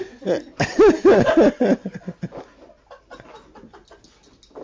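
A person laughing in a quick run of ha-ha bursts about a second in. Then faint scuffing and rustling as a dog rubs and rolls itself on towels on the carpet.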